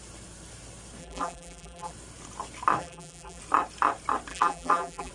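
Whisk stirring powdered milk into a little water in a ceramic bowl to dissolve it. A few separate strokes start about a second in, then quicken to about four strokes a second near the end.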